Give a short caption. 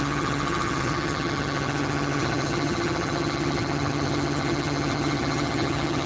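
Ursus C-330 tractor's two-cylinder diesel engine running steadily, loud and close from the driver's seat.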